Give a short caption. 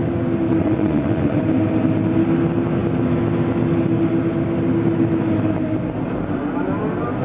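Komatsu PC300 excavator's diesel engine and hydraulics running under load, heard from inside the cab, with a steady drone.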